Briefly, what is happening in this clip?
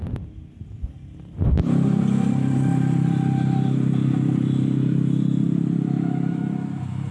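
A road vehicle's engine running steadily.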